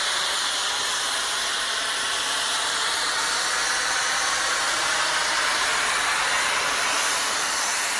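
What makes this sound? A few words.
steam locomotive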